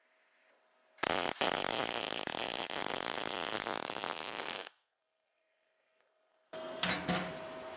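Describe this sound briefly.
MIG welder crackling in short bursts.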